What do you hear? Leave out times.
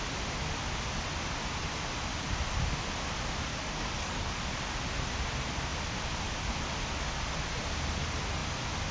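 Steady, even hiss of outdoor city ambience at night, with no distinct events.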